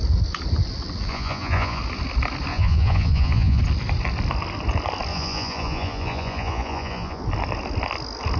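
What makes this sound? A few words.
insects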